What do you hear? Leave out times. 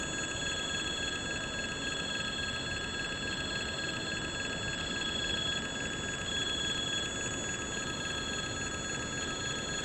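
Level-crossing warning bell ringing in an even, repeating on-off pattern while a container freight train rolls past with a steady rumble of wheels on rail.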